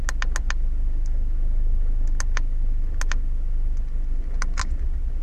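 Sharp plastic clicks of buttons being pressed on a handheld OBD-II code reader, about ten presses in quick pairs and one short run of four. Under them is the steady low hum of the Renault Clio's engine idling.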